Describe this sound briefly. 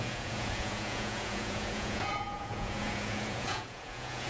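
Sawmill machinery running steadily: the band-saw line and its conveyors.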